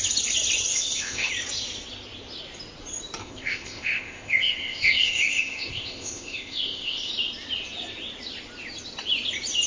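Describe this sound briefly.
A busy chorus of small birds chirping and trilling without a break.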